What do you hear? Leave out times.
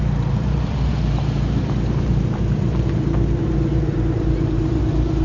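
A car engine running close by with a steady low hum.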